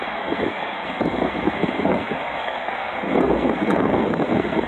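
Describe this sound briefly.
Peterbilt semi truck's diesel engine idling.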